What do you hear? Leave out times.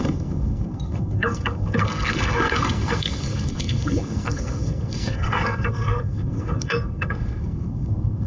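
Water splashing and sloshing beside a kayak as a hooked redfish thrashes at the surface during the fight, with scattered sharp knocks at irregular intervals.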